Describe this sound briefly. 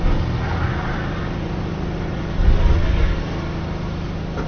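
Steady low mechanical hum from a running motor.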